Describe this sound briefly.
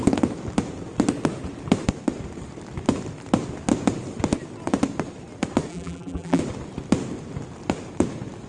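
Fireworks display: aerial shells bursting in quick, irregular bangs and crackles.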